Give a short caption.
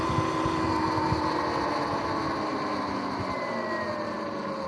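Sur-Ron electric dirt bike's motor and drivetrain whining, rising in pitch as the bike speeds up.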